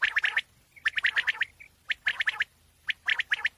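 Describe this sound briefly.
Common quail calling: short calls repeated singly and in quick runs of two or three.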